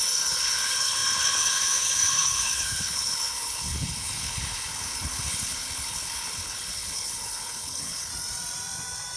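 Blade 200 SR X electric RC helicopter flying: a steady high motor-and-rotor whine whose pitch drifts gently up and down, with a low rumble on the microphone about three and a half to five and a half seconds in.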